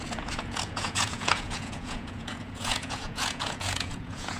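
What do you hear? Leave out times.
Scissors cutting out a paper sewing pattern: a long run of snips with paper rustling, broken by a couple of brief pauses.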